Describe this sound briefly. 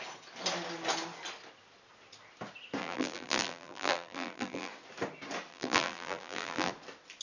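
Scissors cutting and scraping along the packing tape and cardboard seam of a large shipping box, a long run of short scratching and snipping sounds.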